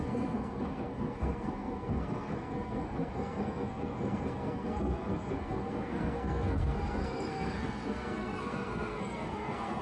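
Interior running sound of a JR East E231 series commuter train pulling away and gathering speed, with wheels rumbling on the rails. Its Hitachi IGBT-VVVF inverter drive whines with a steady tone and, later on, several pitches that slide downward. There is one loud knock about six and a half seconds in.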